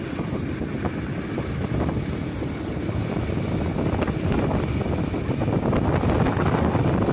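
Steady noise of a vehicle driving along a road, with wind buffeting the microphone.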